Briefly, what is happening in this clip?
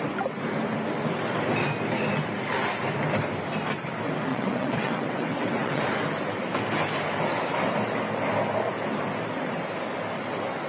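Flash-flood torrent of muddy water rushing loudly and steadily.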